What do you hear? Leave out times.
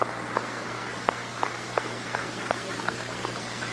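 Crowd applauding.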